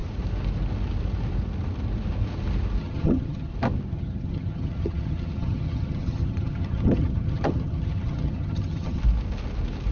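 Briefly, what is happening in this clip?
Car running slowly on a wet road in heavy rain, heard from inside the cabin: a steady low rumble of engine and tyres.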